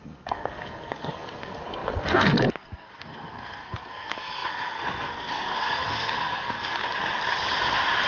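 Whitewater rushing and splashing around a surfer riding broken surf, heard from a camera at water level. A loud surge of water about two and a half seconds in cuts off suddenly, then the rush of foam builds steadily louder.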